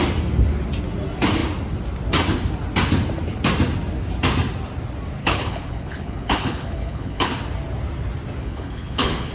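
Walking footsteps scuffing on pavement, roughly one to two steps a second, over a steady low rumble of city street noise.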